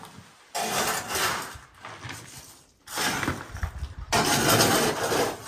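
Grit and rubble being scraped and swept across a concrete floor with a dustpan and hand brush, in three rough bouts of a second or more each, with a few dull knocks.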